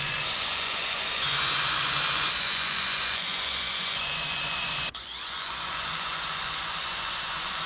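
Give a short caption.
Cordless drill whining as it bores 3/32-inch pilot holes through an aluminium wing-spar cap strip into a wooden backing board.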